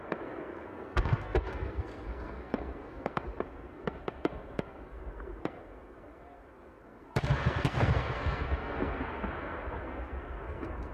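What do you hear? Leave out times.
Aerial fireworks shells bursting.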